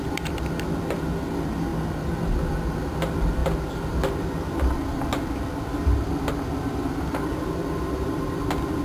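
Steady low hum with about ten sharp clicks at irregular intervals, the loudest under half a second in and near the end.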